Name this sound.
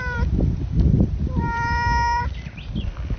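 cat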